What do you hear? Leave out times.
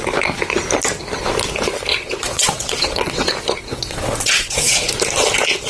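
Close-miked chewing and mouth sounds of a person eating a strawberry ice pop and strawberry crepe cake: wet smacking and many small irregular clicks and crunches.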